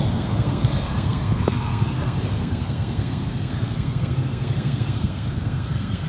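A motor engine running steadily nearby, a low rumble with a fast, even pulse. A few faint high chirping calls sound over it about one and a half to two and a half seconds in.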